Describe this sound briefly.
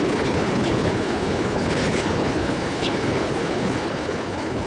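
Steady rush of white water breaking over rocks, with wind gusting on the microphone. A few faint short clicks sound over it.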